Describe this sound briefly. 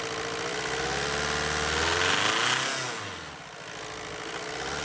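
2001 VW New Beetle TDI's four-cylinder turbodiesel running, its intake freshly cleaned and an oil catch can fitted.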